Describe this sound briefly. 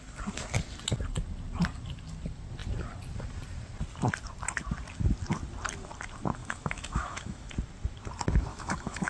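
A Shih Tzu chewing a bully stick: irregular quiet crunches and clicks of teeth biting into the dried chew, with a few louder bites.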